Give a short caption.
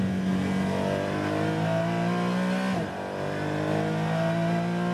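Porsche 718 Cayman GT4 race car's flat-six engine at high revs, heard from inside the cockpit. Its pitch climbs steadily through each gear and drops abruptly at several gear changes.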